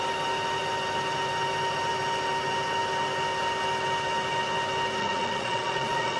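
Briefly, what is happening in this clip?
Colchester Mastiff metal lathe running steadily with a high gear whine while its tool takes a radius cut across the face of a steel hammer head.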